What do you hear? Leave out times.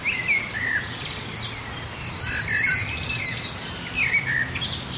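Many small songbirds chirping and twittering continuously, with a couple of brief high, rapid trills, over a faint steady low background hum.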